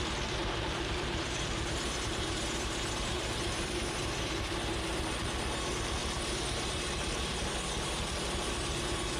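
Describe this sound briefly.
Clapboard mill running: a circular saw on its travelling carriage cutting clapboards from a log bolt turning in the mill. A loud, steady mechanical din.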